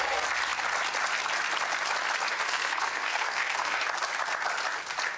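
Studio audience of a TV game show applauding as a box's value is revealed, with a few voices calling out at the very start. The clapping is dense and steady, then dies away just before the end.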